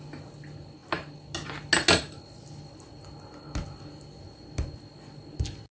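Metal spoon stirring cornstarch and cold water into a paste in a small glass bowl, clinking lightly against the glass about seven times at uneven intervals.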